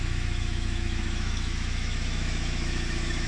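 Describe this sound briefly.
Invacar Model 70's air-cooled Steyr-Puch flat-twin engine idling steadily while warming up after a cold start, with the choke just turned off.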